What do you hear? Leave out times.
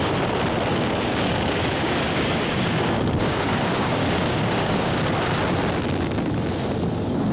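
A motorcycle riding on the open road: a steady rush of wind and road noise over the microphone, with no distinct engine note standing out.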